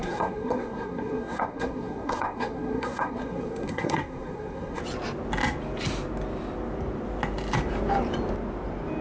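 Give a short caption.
Santoku knife chopping garlic and cherry tomatoes on a wooden cutting board: about a dozen sharp, unevenly spaced knocks of the blade against the board.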